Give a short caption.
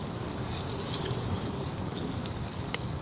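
Whole dried oregano being crumbled by hand over the fish, faint scattered crackles and rustling over a steady low background hum.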